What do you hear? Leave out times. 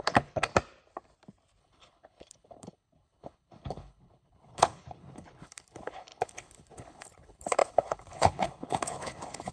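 Hands handling a Hot Wheels car's blister pack.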